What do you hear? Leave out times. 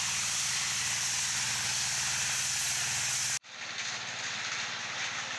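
The small engine of a one-bagger concrete mixer running steadily under a loud, even hiss.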